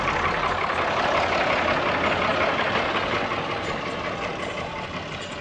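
A vehicle driving slowly, heard from inside the cabin: steady engine hum and road noise, getting a little quieter toward the end.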